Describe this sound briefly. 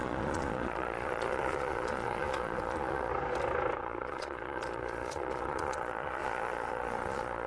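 Police helicopter hovering close over a chimney top, its turbine and rotor making a steady drone.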